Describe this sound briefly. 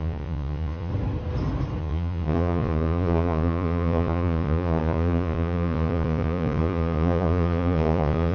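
Running noise inside an E653 series 1100 electric limited-express train at speed: a steady low rumble of wheels on rail with scattered clicks from rail joints, under a faint steady whine from the Hitachi IGBT-inverter traction system.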